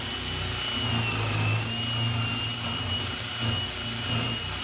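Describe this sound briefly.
DeWalt cordless drill spinning a wire cup brush inside a lawnmower carburettor float bowl, scouring out the dirt.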